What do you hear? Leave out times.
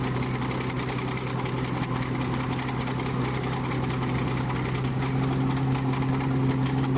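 Old crawler bulldozer's engine running steadily with a rapid, even exhaust beat, its pitch holding level as the machine crawls along on its tracks.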